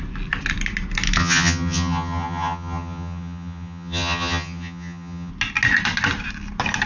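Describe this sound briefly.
Lego Duplo plastic bricks handled and pressed together onto a toy base: irregular clicks, taps and scrapes of hard plastic.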